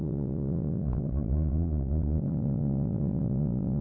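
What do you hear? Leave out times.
2019 Yamaha MT-09's 847 cc inline three-cylinder engine through an Akrapovic carbon full-system exhaust with no dB killer, ridden through bends.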